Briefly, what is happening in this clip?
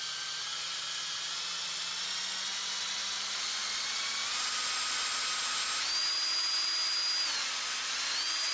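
Power drill running with a continuous whine.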